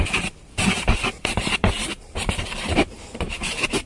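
Ballpoint pen scratching across paper in short writing and drawing strokes, broken by brief pauses where the pen lifts. A couple of sharp ticks a little past the middle, where the pen strikes the paper.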